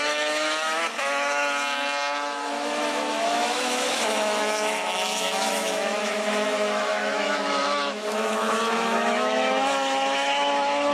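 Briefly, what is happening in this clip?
Rallycross race cars on track, their engines revving hard and the pitch repeatedly climbing and dropping.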